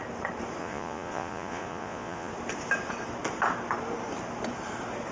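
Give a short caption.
Rocks clinking and knocking against each other as they are picked through and handled: a scattering of sharp clacks.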